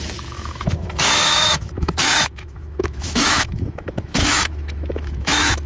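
Craftsman cordless drill/driver running in about six short bursts, backing out the screws along the base of a carpeted RV wall panel, with a few knocks in between.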